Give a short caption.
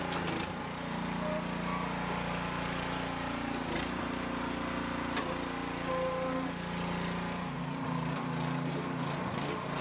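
Tracked mini dumper's 6.5 horsepower single-cylinder petrol engine running under work, its pitch dropping and recovering several times as the hydraulic drive takes load, with occasional knocks and clatters.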